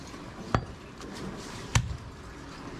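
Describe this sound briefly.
Butcher's cleaver chopping bone-in goat meat on a round wooden chopping block.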